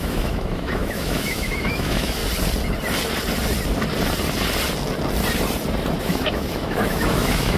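Wind buffeting the microphone over water rushing and splashing against a sailing boat's hull as it sails through waves.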